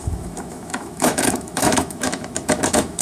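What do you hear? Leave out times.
A ring of keys jangling and clicking against the metal front lock of an AccuVote ballot tabulator as a key is worked in it to unlock the front: a string of irregular sharp clicks.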